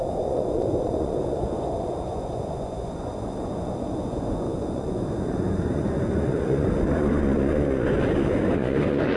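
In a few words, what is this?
wind noise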